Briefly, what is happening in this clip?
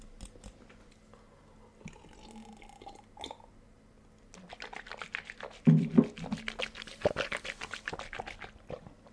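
Close-miked chewing and crunching, a dense run of small crackly clicks from the mouth.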